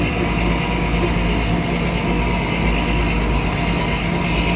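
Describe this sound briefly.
Steady drone of engines and machinery from a sugarcane harvester cutting cane and blowing the chopped billets into a wagon running alongside, heard through the windscreen of a vehicle following it.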